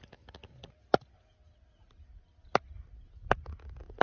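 A piece of wood striking the top of a bamboo stake, driving it into riverbank mud: four sharp knocks, the first about a second in and the rest coming faster, roughly one every second.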